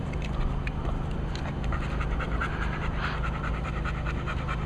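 A dog panting steadily, over a steady low hum.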